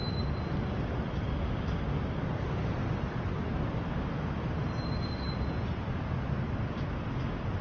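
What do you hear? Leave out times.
Steady city road-traffic noise, with cars and taxis running through a junction and a constant low engine hum.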